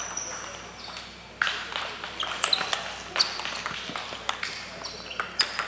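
Table tennis rally: the ping-pong ball clicking sharply off paddles and table, hit after hit from about one and a half seconds in, with more ball clicks from the other tables in the hall.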